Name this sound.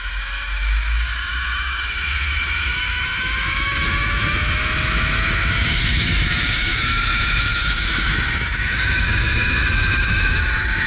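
zip line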